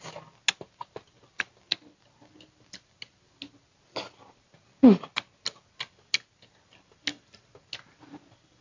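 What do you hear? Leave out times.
Close-miked eating sounds: irregular wet clicks and smacks of chewing rice and braised fish, with chopsticks clicking against the rice bowl.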